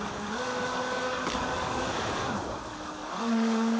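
RC jet ski's water-cooled 3660 brushless inrunner motor and KMB Jet 28 jet pump whining, with spray hissing underneath. The pitch steps up and down as the throttle changes and eases off about two and a half seconds in. Near three and a half seconds in it comes back louder and holds a steady pitch, with a single sharp click about halfway through.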